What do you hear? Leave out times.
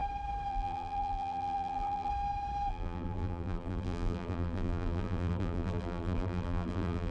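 Steam train of the Setesdalsbanen, hauled by steam locomotive Lok 6, running steadily, with occasional clicks from the rails.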